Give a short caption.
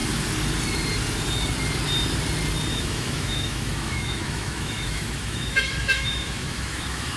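Steady rumble of motorbike and truck traffic passing through a roundabout.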